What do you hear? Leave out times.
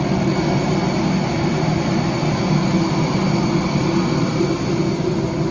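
Jet airliner turbines whining steadily: several high, unchanging whine tones over a rushing hiss.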